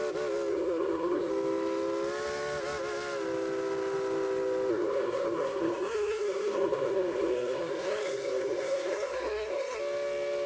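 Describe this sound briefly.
A steam locomotive's whistle blows in long, drawn-out blasts as the train passes, several notes sounding together, their pitch dipping and rising a few times as it is worked.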